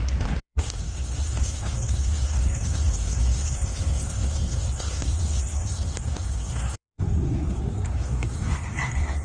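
Egg frying in a pan over a campfire: a steady sizzle with scattered small crackles, cut off twice for a moment.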